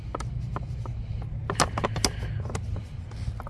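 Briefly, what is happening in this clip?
Scattered clicks and taps of a folding camp table being put together by hand: the tabletop's edge snapping into the frame's grooves and the frame locking into place. A low steady rumble runs underneath.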